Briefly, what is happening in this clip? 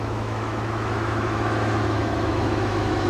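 Steady engine hum with a rushing noise in abruptly cut stretches.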